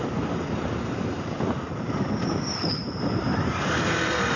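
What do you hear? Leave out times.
Motorcycle engine running under way.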